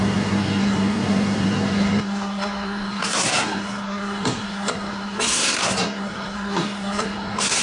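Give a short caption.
Morso EH mitre guillotine in use: a steady electric hum.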